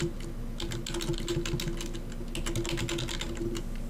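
Typing on a computer keyboard: quick runs of key clicks with a couple of short pauses, stopping shortly before the end.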